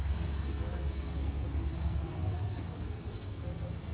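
Low steady rumble of an idling car engine, with faint voices of men talking under it.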